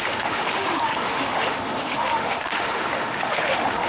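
Steady rush of choppy, wind-stirred river water, with a few faint clicks.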